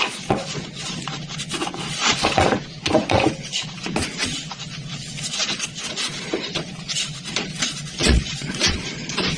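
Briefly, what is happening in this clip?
Irregular metal clunks, knocks and scrapes as a replacement starter motor is worked up into position against the engine of a BMW 218d diesel and handled into place, with a faint steady low hum behind.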